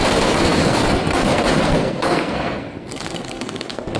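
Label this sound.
firecrackers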